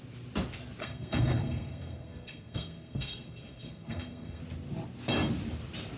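Things being handled on a closet shelf: scattered knocks, bumps and light clatters, with a heavier thump about one and a half seconds in and a sharp knock a little after five seconds.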